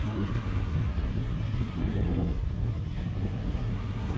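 Strong wind buffeting the microphone, a steady low rumble, with road traffic passing on the street; one vehicle passes about two seconds in.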